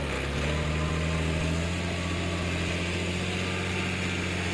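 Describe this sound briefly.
John Deere 8200T tracked tractor's 8.1-litre inline six-cylinder diesel engine running under heavy load while ploughing through deep mud. Its pitch dips and recovers a few times.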